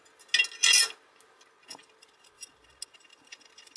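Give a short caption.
Metal motor parts and hand tools handled during assembly of a bench grinder's electric motor.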